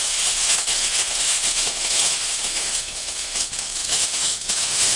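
Thin clear plastic bag crinkling as it is handled and pulled off a cloth carrying pouch, a continuous crackle throughout.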